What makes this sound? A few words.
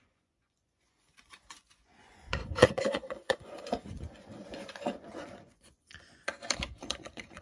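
handling noise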